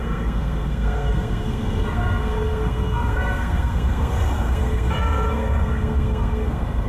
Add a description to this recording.
Binaural recording of Redemptorists' church bells at noon on Sunday. Recorded with Sennheiser Ambeo headset.